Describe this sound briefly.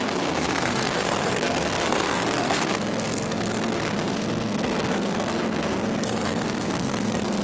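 Harley-Davidson Heritage Softail's air-cooled V-twin engine running at road speed, with wind rushing over a handheld phone's microphone.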